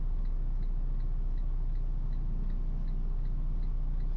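Semi-truck diesel engine idling, a steady low rumble heard inside the cab, with a light regular tick about two or three times a second.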